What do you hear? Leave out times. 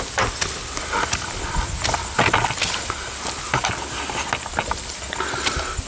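Scattered knocks and clicks as a metal RV power-pole panel box is held and shifted against a wooden pole.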